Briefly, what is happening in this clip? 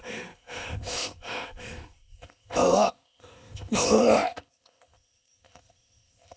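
A man's wordless, strained vocal sounds of distress: a string of short throaty grunts and coughs.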